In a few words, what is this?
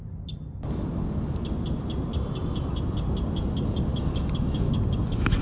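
animal call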